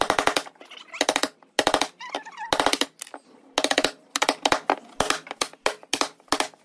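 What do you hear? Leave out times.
Wooden mallet hammering a chisel into a pine board, chopping out the waste of a notched joint. Quick runs of sharp knocks come with short pauses between them as chips split away.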